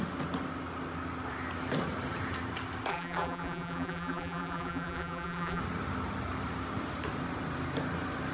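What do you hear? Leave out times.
Naan being made at a tandoor: scattered sharp knocks and metallic clinks from dough handling and the baker's metal tandoor rods, with two brief rattles, over a steady background hum.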